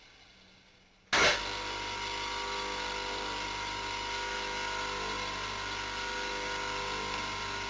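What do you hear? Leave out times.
Western Electric 1.1 kW, 2780 rpm capacitor-run single-phase motor, a heavy pulley on its shaft, fading as it spins down.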